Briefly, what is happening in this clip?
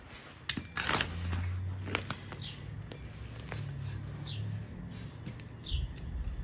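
Small spade cutting into lawn sod and soil.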